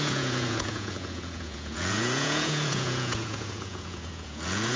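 Stock 1970 Volkswagen Beetle's air-cooled flat-four engine blipped repeatedly: each rev climbs quickly and falls away slowly, one falling off at the start, a full one in the middle and another rising near the end. A few sharp pops come from the exhaust as the revs drop, the car spitting flames.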